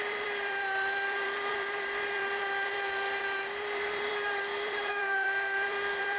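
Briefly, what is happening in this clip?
Dremel 4000 rotary tool with a medium-grit sanding drum running steadily, sanding wood out of a bass guitar body's neck pocket. It makes a high, dentist-drill-like whine whose tone wavers slightly while the drum works the wood.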